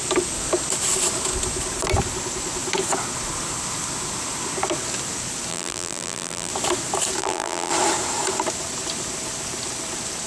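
Scattered clicks and knocks of footsteps and handling in dry grass, with one sharp knock about two seconds in, over a faint steady high hum.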